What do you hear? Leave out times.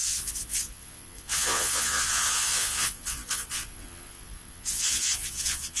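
Plastic bag crinkling and rustling in several separate bouts as marinated beef steaks are pulled out of it by hand and laid into a foil-lined dish, with some crackle from the foil.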